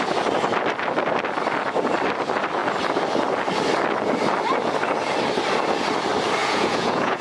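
Indian Railways express passenger coaches passing close by at speed: a loud, steady rush of wheels on rail, thick with rapid clattering and clicking as the wheels run over the rail joints.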